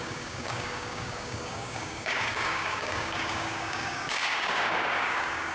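Hockey play in an indoor rink: three sudden hissing scrapes and hits from skates and sticks, each fading over a second or two with the hall's echo, the loudest starting with a sharp crack about four seconds in.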